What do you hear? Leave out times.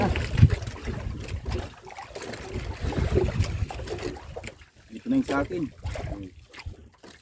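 Sea water lapping and splashing against a small outrigger boat, with a man's voice talking and laughing over it.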